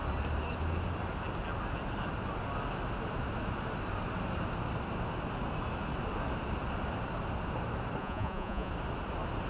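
Busy city street traffic: a steady wash of engine and tyre noise from passing cars, vans and taxis.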